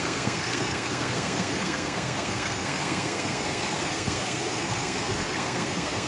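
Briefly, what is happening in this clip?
Small mountain creek running and splashing over rocks in a steady rush.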